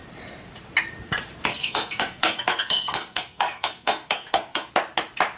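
Bare hands patting a ball of corn masa dough flat between the palms to shape a gordita. The quick, even slaps come about four a second, starting about half a second in.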